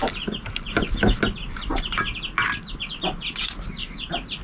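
Domestic chickens: quick, repeated short high peeps, as from chicks, with clucking, and a few sharp clicks and knocks scattered through.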